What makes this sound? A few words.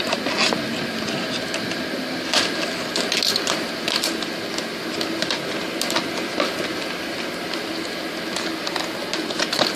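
plastic packaging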